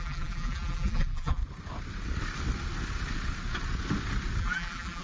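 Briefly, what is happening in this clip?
Wind buffeting the microphone over a Nissan Patrol common-rail turbo-diesel 4WD crawling down a rocky track, with scattered crunches and knocks of its tyres on loose rock.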